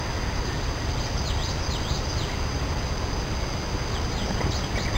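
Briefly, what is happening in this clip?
Evening woodland ambience: a steady high-pitched insect drone.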